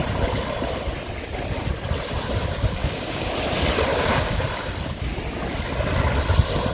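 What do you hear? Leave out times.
Surf washing onto a beach, with wind on the microphone.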